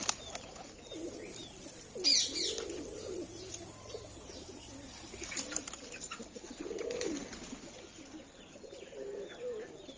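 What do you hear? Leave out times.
A flock of domestic pigeons cooing over and over while they feed, with the low rolling coos overlapping from several birds.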